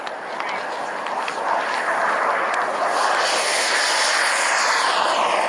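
Small turbine engine of a radio-controlled model jet at high power on its takeoff run and climb-out: a loud jet rush with a high whine that swells about one and a half seconds in, the whine then falling in pitch as the jet passes by.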